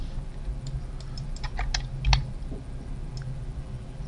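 A quick run of light computer keyboard and mouse clicks, about eight in a second and a half, then one or two more, over a low steady hum.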